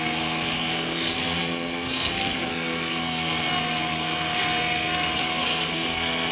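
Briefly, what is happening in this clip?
Electric motor and propeller of a HobbyZone Super Cub DSM model airplane in flight, heard from a camera strapped under the fuselage: a steady droning whine over rushing wind.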